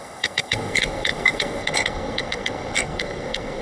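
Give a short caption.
Smartphone keyboard clicks as someone types a text message.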